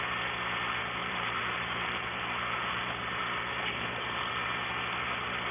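A steady low hum with an even hiss over it, unchanging throughout.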